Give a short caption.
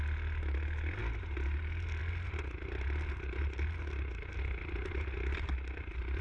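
Enduro motorcycle engine running continuously while the bike is ridden over dirt, the level swelling and easing as the throttle is worked, with a heavy low rumble.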